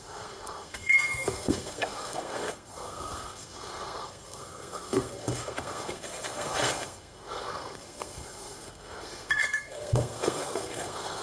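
Small stepper motors with pulleys fitted being handled and set down one after another, with faint rustling of packaging. A sharp metallic clink with a short ring comes about a second in, followed by soft knocks, another ringing clink just before ten seconds and a dull thump right after it.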